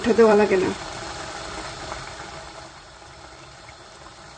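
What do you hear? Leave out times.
A pot of tomato curry simmering with a faint, steady sound.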